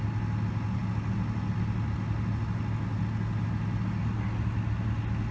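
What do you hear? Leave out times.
Engine of a Soilmec SM-14 mini piling rig running steadily at an even pitch while its hydraulic drill mast is swung towards upright.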